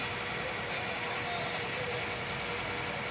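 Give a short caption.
A passenger boat's engine running steadily, heard from on deck, with a constant hum.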